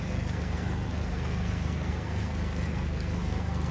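Shallow stream flowing fast over a stony bed: a steady rush of running water.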